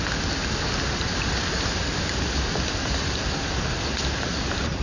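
Open wood fire crackling: a steady hiss with scattered small crackles and one sharp pop about four seconds in.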